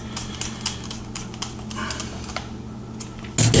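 Small screwdriver driving screws into the plastic case of an electric salt and pepper grinder: many faint, quick ticks and clicks over a steady low hum. A short laugh near the end.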